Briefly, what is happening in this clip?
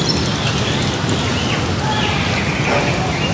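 Steady outdoor background hiss with a few faint, short, high-pitched chirps.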